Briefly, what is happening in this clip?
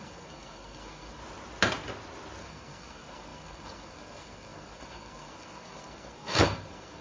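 Tomatoes and mutton sizzling steadily in a hot karahi on a gas burner.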